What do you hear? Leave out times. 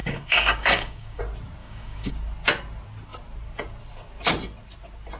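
Irregular knocks and clicks of hand tools and metal parts being handled.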